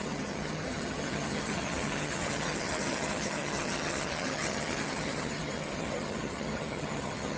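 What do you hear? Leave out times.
Ocean surf washing in.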